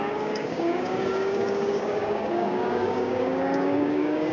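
Race-circuit engine running under moderate load, its note rising slowly in pitch and dropping back a little a few times.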